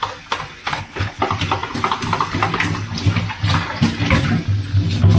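Kitchen tap running into a stainless-steel sink while a small pot is scrubbed under it, with frequent irregular light clinks and knocks of the pot against the sink; the loudest knock comes near the end.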